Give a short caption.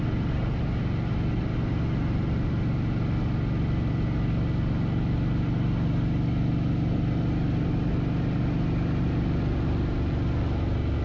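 Harley-Davidson Fat Boy Lo's V-twin engine running steadily under the rider.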